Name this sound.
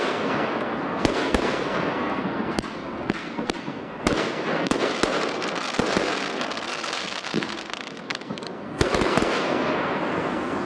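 fireworks cake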